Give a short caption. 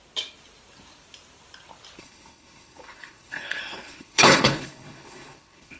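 Heavy glass beer mug and tableware knocking on a wooden dining table.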